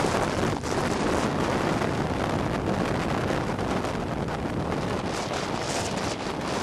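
Strong wind of at least 40–45 mph buffeting the camera's microphone: a steady, loud rush of wind noise.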